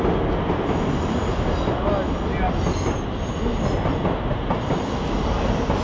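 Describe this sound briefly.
Train running on the adjacent tracks with a steady rumble, its wheels squealing now and then in thin high tones.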